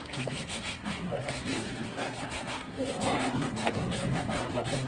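Quick, repeated rasping strokes of a snakehead fish being scraped and rubbed to strip the slime from its skin.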